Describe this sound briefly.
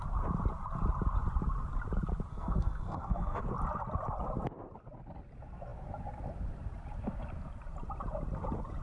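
Muffled underwater noise heard through a camera's waterproof housing while snorkelling: a steady rushing of water with low rumble.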